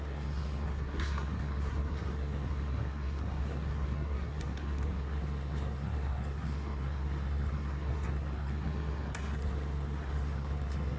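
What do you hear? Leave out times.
A steady low hum with an even hiss behind it, unchanging throughout, with a few faint clicks and taps from small drone parts and tools being handled.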